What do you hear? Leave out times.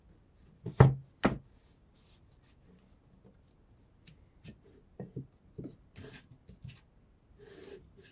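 Wooden blocks of a knife-test jig being handled and set down on a table: a few hard knocks.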